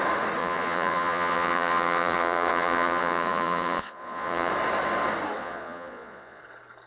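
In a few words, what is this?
vacuum cleaner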